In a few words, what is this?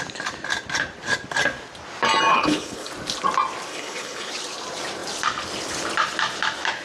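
knife scraping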